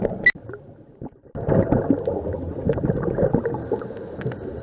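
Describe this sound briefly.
Scuba diver breathing underwater through a regulator.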